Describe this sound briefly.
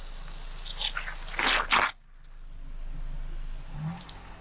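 A car tyre rolling over and crushing things, heard as a series of sharp cracks and crunches in several clusters.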